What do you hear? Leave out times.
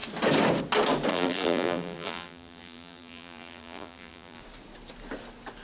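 A metal filing-cabinet drawer being pulled open.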